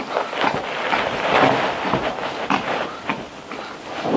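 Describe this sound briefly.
Two Chihuahuas scuffling and scampering in play on a fluffy rug.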